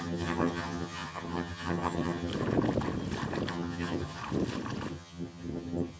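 Footsteps swishing and sloshing through a wet rice paddy, legs pushing through the rice plants in an irregular rustle.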